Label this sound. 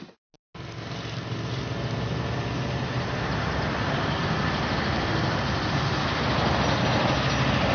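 steam train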